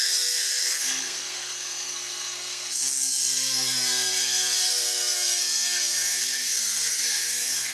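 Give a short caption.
A power saw motor running steadily while cutting decorative panel sheet.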